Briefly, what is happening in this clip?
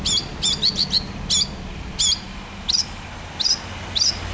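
Long-tailed shrike (cendet) calling over and over.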